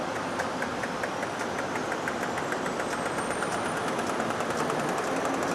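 Etirama SPS4 servo-driven flexographic label press running: a steady mechanical hum with a quick, regular light ticking and a faint high whine slowly rising in pitch as the press is brought up to production speed.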